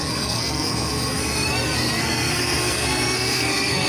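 Oright 12 V mini drill's small DC motor running with a whine that rises steadily in pitch and grows a little louder as the bench power supply's voltage is turned up, speeding the motor.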